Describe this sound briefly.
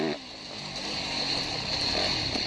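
Motocross dirt bike engine revving hard under constant throttle changes, its pitch rising and falling, with several brief drops where the throttle is chopped, heard from the rider's goggle-mounted camera.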